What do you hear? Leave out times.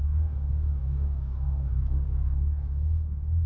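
Nissan 350Z's 3.5-litre V6 engine running under way as a low, steady drone.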